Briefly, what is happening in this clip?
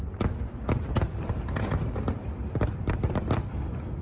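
Aerial fireworks display.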